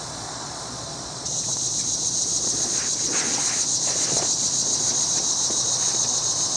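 Insects calling in a steady, shrill chorus with a rapid, even pulse, which jumps louder about one and a half seconds in.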